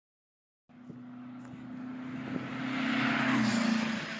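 About a second of silence, then a motor vehicle engine running with a steady hum while a rush of noise builds to its loudest about three and a half seconds in and then eases.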